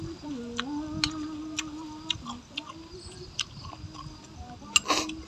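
A man chewing a mouthful of roast duck with small wet clicks, humming a long low wavering "mmm" through most of it. Near the end there is a short scrape as chopsticks pick up more food from the metal tray.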